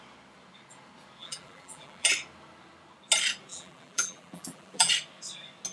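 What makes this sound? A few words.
cutlery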